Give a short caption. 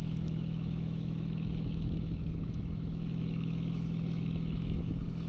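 Steady wind buffeting the microphone of a camera riding with a parasail high above the sea, over a constant low drone.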